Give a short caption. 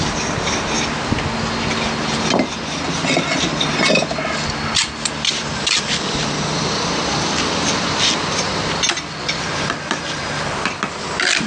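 A steel brick trowel tapping and clinking on bricks and scraping mortar as London Brick flettons are bedded and tapped down. The knocks come irregularly, a few sharp ones standing out, over a steady background hum.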